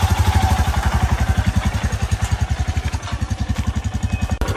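Royal Enfield Himalayan's single-cylinder engine thumping steadily at low revs as the bike is ridden, an even beat of about a dozen pulses a second.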